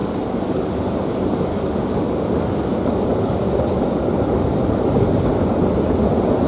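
Low rumble of an approaching train, a steady rushing noise that slowly grows louder, mixed with wind.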